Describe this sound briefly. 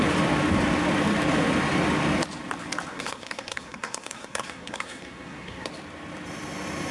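A Hino coach's diesel engine runs close by as the bus manoeuvres slowly, a steady noise.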